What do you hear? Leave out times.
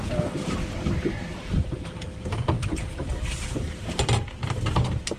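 Wind rumbling on the microphone aboard an open fishing boat.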